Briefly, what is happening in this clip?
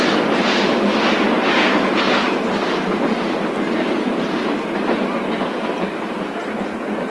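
Italian-built Mallet steam locomotives working hard upgrade.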